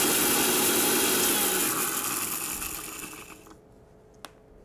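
Electric mixer-grinder running loudly, coarsely grinding dry-roasted fenugreek seeds, fennel and cloves. About two seconds in it is switched off and the motor winds down with a falling pitch over a second or so, followed by a single light click.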